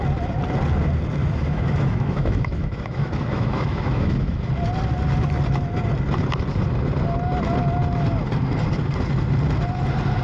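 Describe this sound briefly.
Roar wooden roller coaster train running the track: a loud, continuous rumble and rattle of the wheels on the wooden track.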